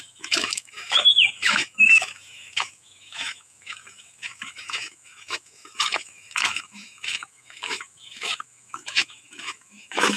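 Footsteps in sandals crunching over loose river gravel and stones, a steady walking pace of short crisp crunches at about two to three a second. Two short high chirps come about a second in.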